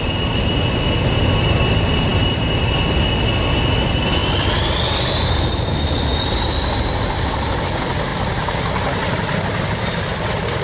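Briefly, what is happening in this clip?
English Electric Class 40 diesel locomotive D345 running past with its train.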